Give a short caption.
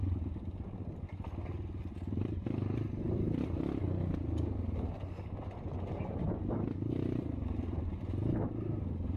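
Kawasaki KLX 150 dirt bike's single-cylinder four-stroke engine running at low revs over a rocky dirt trail, with stones and the bike's chassis clattering along the way.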